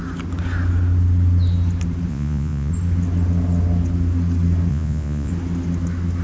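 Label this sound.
motor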